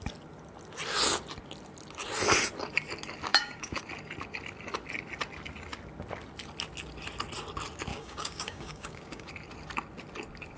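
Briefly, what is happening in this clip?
A person eating maratang: slurping glass noodles and broth and chewing.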